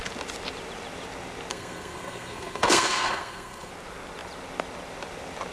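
One sharp firecracker bang about halfway through, dying away over about half a second, with a few faint small ticks around it.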